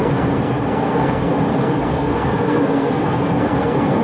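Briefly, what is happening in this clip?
Interior running noise of a JR 209 series 3100-subseries GTO-VVVF electric train with MT73 traction motors. A steady whine holds level over the wheel-on-rail rumble, and faint clicks from the track come now and then.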